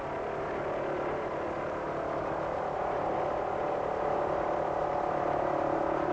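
Hanomag R12 tractor's single-cylinder two-stroke diesel running steadily at working speed while hoeing, growing louder as it approaches, then cut off abruptly near the end.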